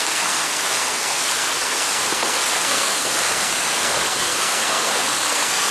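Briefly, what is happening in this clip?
Waterfall: a steady rush of falling water.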